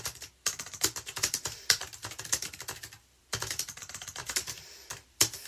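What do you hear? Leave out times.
Fast, loud typing on a computer keyboard: rapid key clicks in runs broken by short pauses.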